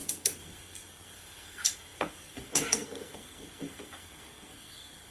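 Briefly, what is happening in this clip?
Scattered metallic clicks and light knocks from a Siege C2 7x12 mini lathe headstock as its spindle is pressed out with a bolt puller and the meshing gears turn.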